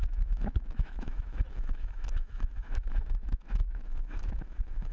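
Wind buffeting the microphone of an action camera, a loud low rumble, with many irregular knocks and bumps as the camera is jostled along.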